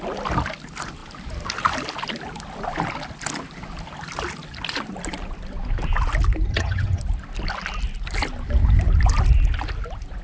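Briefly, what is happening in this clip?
Kayak paddling: water splashing and dripping off the paddle blades in a steady, irregular patter, with water trickling along the hull.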